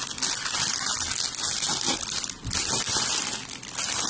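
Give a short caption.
Clear plastic packaging crinkling and rustling as packs of clothing are handled and laid out, a continuous crackle that swells and dips.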